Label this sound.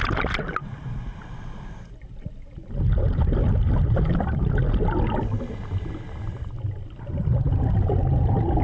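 scuba bubbles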